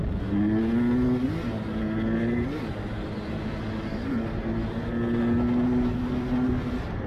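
Husqvarna TE300i two-stroke enduro engine under way, pulling up through the gears. Its pitch climbs and drops back three times, then holds steady. The engine sound falls away shortly before the end.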